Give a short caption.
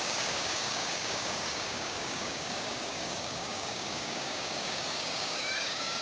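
Ocean surf breaking and washing up over the shallows: a steady rushing noise.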